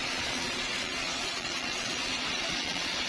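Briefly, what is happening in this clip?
Vertical band sawmill running, its band blade cutting lengthwise through a large log: a loud, steady hiss with the drone of the mill's drive underneath.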